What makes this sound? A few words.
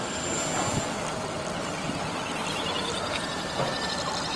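model aircraft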